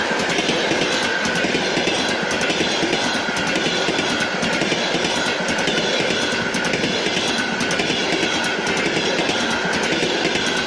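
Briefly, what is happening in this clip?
ChS4t electric locomotive and its passenger coaches passing close at speed.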